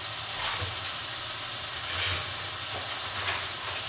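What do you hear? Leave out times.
Chopped tomatoes sizzling as they fry in ghee in a kadai: a steady hiss with a few brief crackles.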